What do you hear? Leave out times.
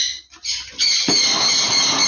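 A large aviary of parakeets and other parrots squawking together in a dense chorus of harsh, rapidly repeated high calls.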